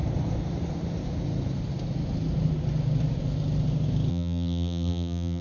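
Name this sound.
car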